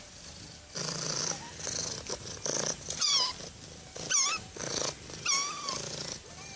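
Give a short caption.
Cat purring in steady cycles, with five-week-old kittens giving short, high mews that fall quickly in pitch.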